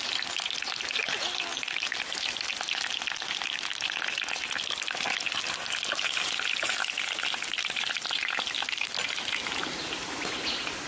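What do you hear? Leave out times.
Fish sizzling in a clay pot over a wood fire.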